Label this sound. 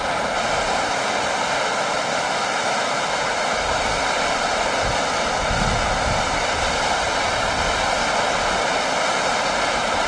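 hand flare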